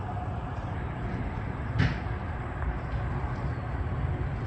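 Steady low outdoor background rumble, with a single short click about two seconds in.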